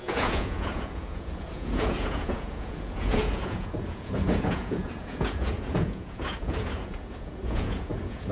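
Passenger train carriage heard from inside as the train rolls at low speed: a steady low rumble with irregular clanks and knocks about once a second. The rumble starts up about half a second in.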